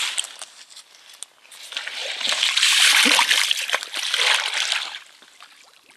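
A large wels catfish splashing in shallow water as it is released and swims off. The splashing builds, peaks with one heavy splash a little after three seconds in, and fades. There is a short rustle at the very start.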